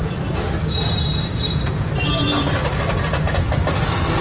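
Steady low rumble of street traffic, with a short horn toot about two seconds in and a few light clinks in the middle.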